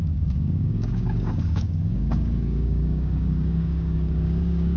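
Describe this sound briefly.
Polaris RZR side-by-side engine running, heard from the cab, its revs rising and falling again and again as it crawls a rocky trail, with a few knocks from the chassis.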